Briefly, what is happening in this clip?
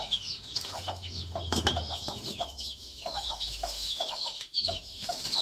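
A mother hen clucking among her chicks, which peep continuously in quick, high chirps.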